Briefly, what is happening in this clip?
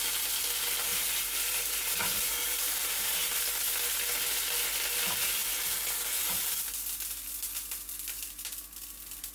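Slices of ham sizzling in a frying pan.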